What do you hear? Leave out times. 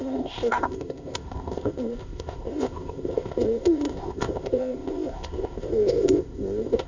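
Feral pigeons cooing: several low, wavering coos overlapping one another without a break, with scattered light clicks throughout.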